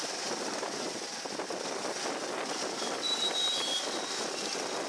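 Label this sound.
vehicle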